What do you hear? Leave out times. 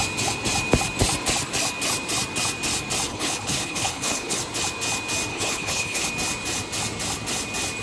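Paper cup inspection machine running at full speed.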